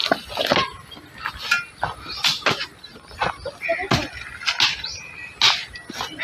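Digging with a short-handled hoe in dry soil: sharp strikes of the blade and clods of earth landing on a dirt mound, a dozen or so at irregular intervals.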